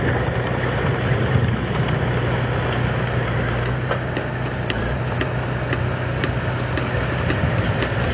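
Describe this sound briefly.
Diesel dump truck engines running steadily with a low hum, as a loaded truck manoeuvres and begins to tip its bed.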